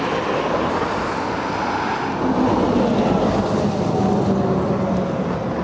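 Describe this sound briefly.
Road traffic passing close by.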